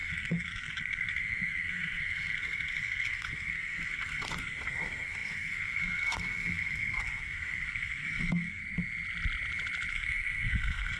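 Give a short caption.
Night chorus of calling frogs: a steady high trilling.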